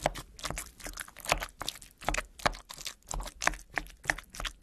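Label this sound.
spoon and bowl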